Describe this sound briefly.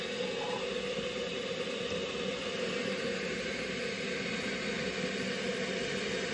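Electric kettle heating water.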